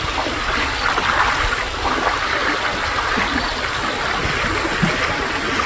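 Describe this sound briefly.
Stream water flowing steadily.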